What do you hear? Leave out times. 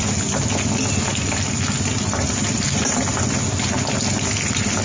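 Batter-coated chicken strips deep-frying in oil in a kadai over medium heat: a steady sizzle, with a few short clicks as the pieces are turned with tongs.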